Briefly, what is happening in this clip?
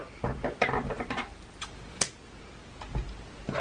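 Irregular light clicks and short rustles of hands working a small crochet piece with a hook and yarn.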